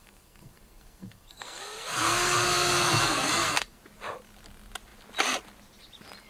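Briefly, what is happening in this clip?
Cordless drill driving screws into tongue-and-groove cladding boards.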